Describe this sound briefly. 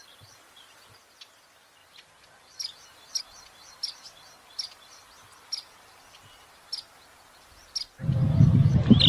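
Indian silverbills (white-throated munias) calling with short, high chirps, some single and some in quick runs, at irregular intervals.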